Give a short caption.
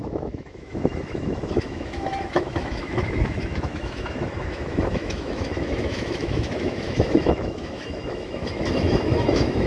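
A coupled pair of NGT6DD low-floor trams rolling slowly past at close range: wheels rumbling on the rails with occasional clicks, over a faint steady high whine.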